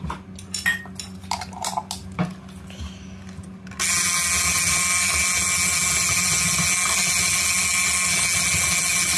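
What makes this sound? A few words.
electric mixer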